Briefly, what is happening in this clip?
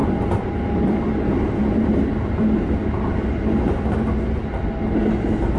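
Interior running noise of a Keikyu 600 series electric train with Toyo GTO-VVVF control: a steady rumble of wheels on rail with occasional clicks over rail joints.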